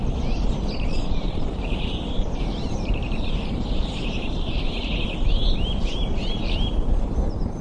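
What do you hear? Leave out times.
Forest birdsong: several birds chirping and trilling together over a steady low rumble.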